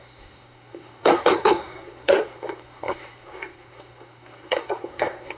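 Kitchen utensils and containers being handled and set down: a few light knocks and clicks, a cluster of them about a second in, over a faint steady hum.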